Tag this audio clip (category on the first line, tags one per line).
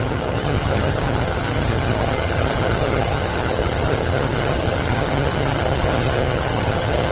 Soundscapes > Urban
metal
treads